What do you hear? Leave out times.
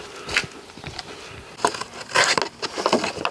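Knife shaving a thin wooden sheathing strip for a birch bark canoe, clamped in a shaving horse.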